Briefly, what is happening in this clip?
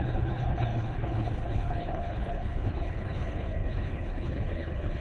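Running noise inside a JR East E531-series electric train's motor car: a steady rumble of wheels on rail under the traction motor whine, which falls slowly in pitch as the train slows, approaching a station stop.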